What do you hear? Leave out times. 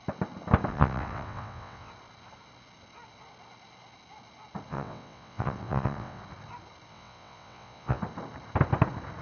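Aerial firework shells bursting.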